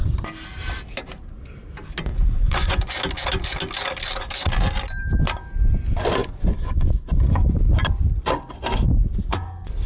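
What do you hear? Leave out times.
Hand ratchet clicking in quick runs while the timing-belt tensioner's lower bolt is backed out, with scattered metal clicks and knocks of the tool against the bracket.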